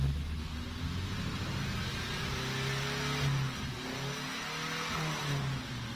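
Nissan A15 carburetted four-cylinder engine being revved twice, its pitch climbing and falling back each time, while a homemade soft-cut rev limiter is tested. The limiter does not cut in.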